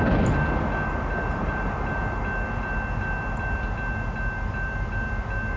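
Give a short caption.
Distant diesel locomotive running light, with no cars, as it approaches.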